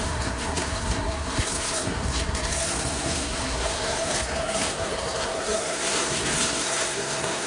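Shark DuoClean upright vacuum running over carpet, its brushroll sucking up confetti and glitter with scattered crunching clicks. A steady whine joins the motor noise about three seconds in.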